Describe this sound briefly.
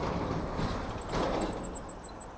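Wind rushing over a bike-mounted camera's microphone while riding, with road traffic behind it.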